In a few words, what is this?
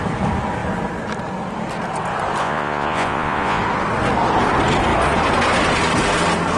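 car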